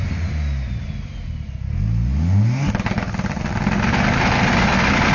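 Volvo sedan's engine running in the garage and being blipped. It revs up sharply about one and a half to two and a half seconds in, holds high revs loudly for nearly three seconds, and drops back toward idle near the end.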